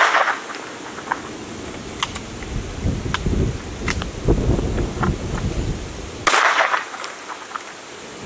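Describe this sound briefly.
Ruger Mark I .22 rimfire semi-automatic pistol firing about eight sharp single shots at irregular intervals: two pairs close together, a quick run of three or four, and long gaps in between. The somewhat neglected pistol had a few malfunctions on this magazine.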